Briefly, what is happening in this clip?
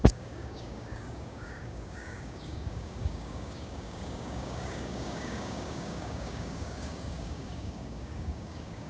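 Birds calling in the trees: thin, high falling chirps repeat throughout.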